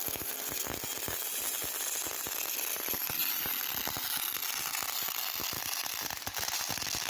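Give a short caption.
MIG welding arc crackling and sizzling steadily as a bead is run along a steel beam.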